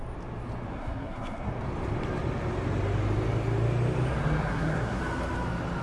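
City bus engine running, its low drone rising in pitch about halfway through as the bus speeds up, then holding steady.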